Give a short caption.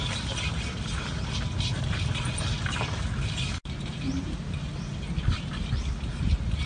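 Continuous light clicking and scratching, like live crabs' legs and claws scrabbling on a stainless steel bowl, over steady outdoor background noise and a low rumble.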